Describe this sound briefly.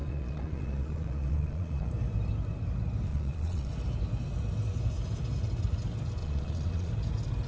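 Steady machine hum and low rumble with a thin, constant high whine, typical of rooftop air-conditioning equipment running.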